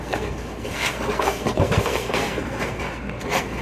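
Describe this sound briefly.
A thin blade sawing through a styrofoam box lid, cutting out a round hole: many short, irregular scraping strokes of the blade against the foam.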